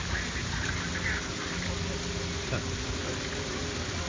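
Small waterfall splashing into a koi pond, a steady rush of falling water.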